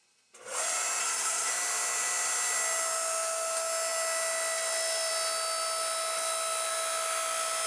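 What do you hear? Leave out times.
An electric power-tool motor running with a steady whine.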